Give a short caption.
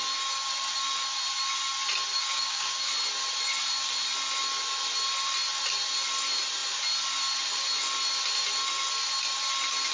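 Cordless drill spinning a cylinder hone at medium speed inside an oil-lubricated engine cylinder bore, the hone's stones scraping the wall to lay a crosshatch.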